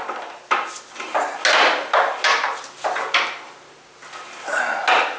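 Several irregular sharp metal clanks and knocks: a socket on an air impact gun being worked against a lawn tractor's steel frame while trying to seat it on an engine mounting bolt.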